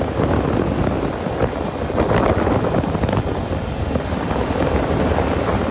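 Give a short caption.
Wind buffeting the microphone over the running noise of a vehicle moving along a wet road, steady and loud throughout.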